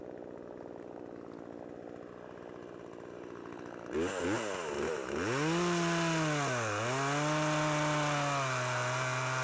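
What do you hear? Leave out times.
Poulan Pro 42cc two-stroke chainsaw cutting through a 16-inch sugar maple log, its engine pitch dipping and wobbling as the chain bites.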